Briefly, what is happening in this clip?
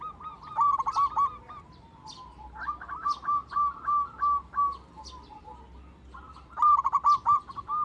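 Zebra dove (local perkutut) cooing.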